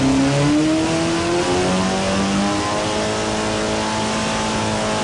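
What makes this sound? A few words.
car engine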